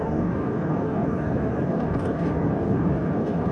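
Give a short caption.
Aircraft cabin noise in flight: a loud, unbroken rush of engines and airflow with a few faint steady tones, heard from inside the cabin.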